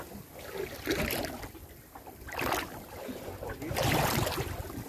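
Wind buffeting the microphone in irregular gusts over water washing along the hull of a small open wooden boat at sea, with the strongest, rumbling gust about four seconds in.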